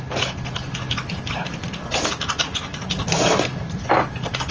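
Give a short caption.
Close-up eating sounds.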